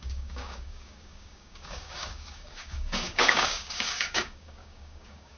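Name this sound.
paper bag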